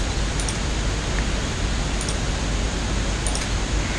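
Computer mouse button clicking, four short ticks spread over the few seconds, each a quick double tick of press and release, over a faint steady hiss.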